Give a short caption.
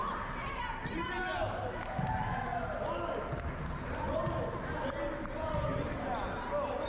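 Basketball game on a hardwood gym floor: the ball bouncing as it is dribbled, sneakers squeaking, and players' and spectators' voices calling out, all echoing in the large hall.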